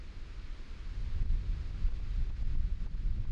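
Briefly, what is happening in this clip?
Wind gusting against the microphone.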